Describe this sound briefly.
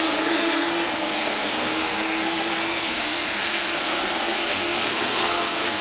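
A pack of INEX Legend race cars running at racing speed, their small four-cylinder motorcycle engines blending into one continuous engine noise. The pitch shifts up and down as cars pass and change speed.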